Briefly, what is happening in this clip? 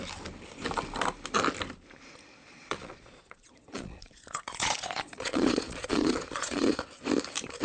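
Carbonated ice being bitten and chewed.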